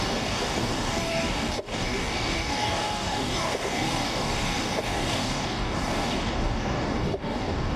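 Steady, loud rumbling noise with no distinct strokes, broken by two brief dropouts, about one and a half seconds in and near the end.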